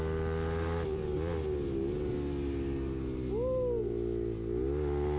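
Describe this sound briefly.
Bajaj Pulsar 200NS single-cylinder engine, breathing through an aftermarket full-system exhaust, on the move: it climbs in pitch as the revs rise and drops back at each gear change, several times over.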